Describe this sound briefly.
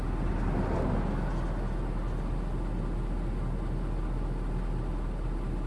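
Steady low rumble of a car idling, heard from inside the cabin.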